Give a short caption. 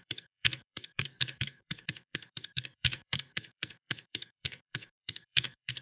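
Computer keyboard being typed on in quick, irregular runs of key clicks, broken now and then by short pauses.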